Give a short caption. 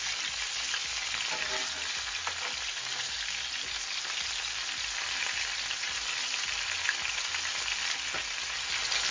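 Whole fish frying in hot oil in a skillet: a steady sizzle with scattered small crackles and pops.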